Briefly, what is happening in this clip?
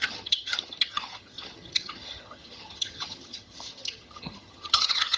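Close-up eating sounds: a person chewing and crunching food.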